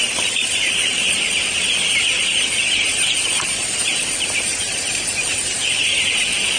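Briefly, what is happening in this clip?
Continuous, dense peeping of a large flock of nine-day-old broiler chicks.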